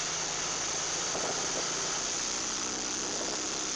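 Western Star log truck's diesel engine running steadily while the truck drives along, heard from inside the cab as a low steady drone under a broad hiss.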